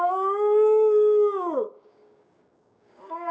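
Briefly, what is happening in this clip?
A hunter blowing a hand-held deer call, imitating a stag: two long drawn-out calls.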